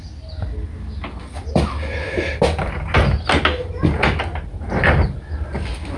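Newly fitted uPVC front door being swung and closed to test it, with a series of light clicks and knocks from the handle and latch. It shuts cleanly in its new frame.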